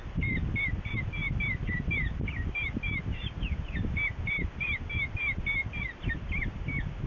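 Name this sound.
falcon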